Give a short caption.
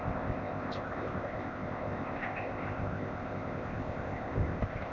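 River water rushing out under the steel gates of a movable dam as they are being lowered, a steady rumbling roar.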